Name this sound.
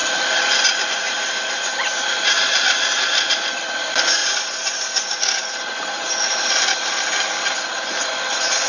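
band saw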